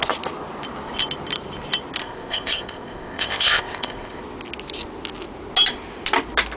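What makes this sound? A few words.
metal parts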